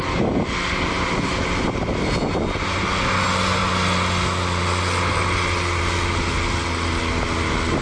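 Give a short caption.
Ventrac 4500Z compact tractor's engine running steadily while it drives a KX480 snowblower that is throwing snow. It is a continuous drone whose pitch shifts slightly now and then.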